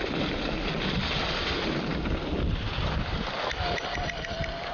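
Mountain bike rolling along a trail covered in dry leaves, with wind noise rumbling on the bike-mounted microphone and tyres rustling through the leaves. Near the end a run of sharp clicks and rattles starts, with a faint steady whine.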